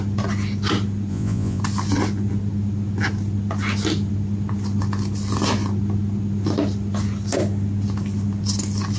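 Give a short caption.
Paper postcards handled and shuffled by hand.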